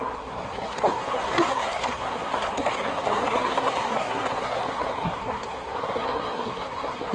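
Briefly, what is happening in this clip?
Shallow stream rushing over a stony bed.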